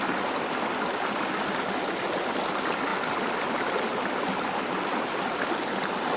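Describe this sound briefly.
Shallow, rocky mountain stream running over stones and small riffles, a steady rushing babble of water with no change throughout.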